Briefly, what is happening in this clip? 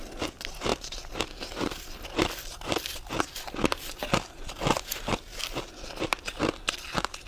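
A person chewing mouthfuls of shaved ice, giving a dense, rapid run of crisp crunches throughout.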